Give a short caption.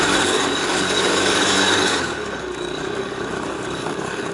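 Small 125 cc quad bike engine running under throttle while riding over snow, its revs rising and falling.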